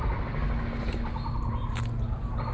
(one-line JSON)
{"title": "碧湖公園, Taipei City - in the park", "date": "2014-03-15 16:55:00", "description": "Sitting in the park, Construction noise, Birdsong, Insects sound, Aircraft flying through\nBinaural recordings", "latitude": "25.08", "longitude": "121.58", "timezone": "Asia/Taipei"}